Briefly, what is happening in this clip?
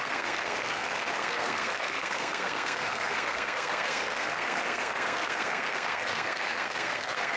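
Concert audience applauding steadily.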